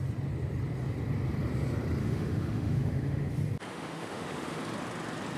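Road traffic of cars and motorcycles passing close by with a steady, low engine rumble. About three and a half seconds in, the sound cuts abruptly to a different, hissier traffic background.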